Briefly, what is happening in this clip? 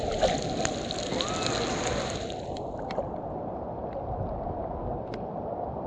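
Heavy rain falling on the sea surface: a steady hiss of drops with scattered sharp ticks, and a higher hiss that swells and fades several times, over water sloshing close by.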